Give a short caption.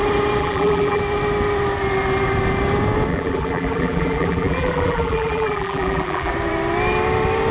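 Brushless motors and propellers of a 5-inch FPV racing quadcopter (BrotherHobby Returner R5 2306 2650kv motors on a 5S battery), heard through the onboard camera.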